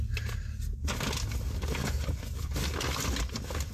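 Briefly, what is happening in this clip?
Rustling and crinkling of a shopping bag being rummaged through, with a few light knocks, over a low steady hum.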